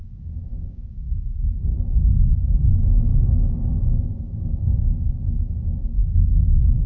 Luttons, UK - fires out ... mics in ...
fires out ... mics in ... lavalier mics in the stove and the sound of the draught up the chimney ...
12 March, 05:00